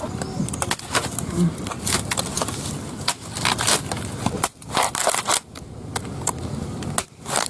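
Machete cutting and shaving a green bamboo pole: sharp clicks and a few crackling, scraping strokes, the longest in the second half.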